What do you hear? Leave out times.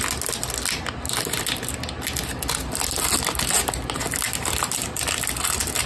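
Foil wrapper of a Pokémon card booster pack being torn open and crinkled by hand.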